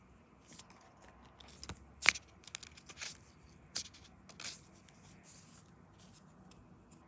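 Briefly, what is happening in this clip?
Pokémon trading cards and a piece of thin clear plastic being handled: faint rustles, crinkles and card flicks.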